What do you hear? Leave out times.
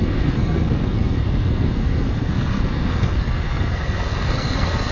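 Dual-sport motorcycle engine running steadily while riding, under heavy wind rumble on the microphone.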